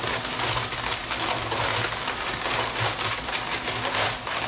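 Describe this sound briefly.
Portable electric concrete mixer running, wet concrete churning in its turning drum with a steady gritty hiss over a low motor hum.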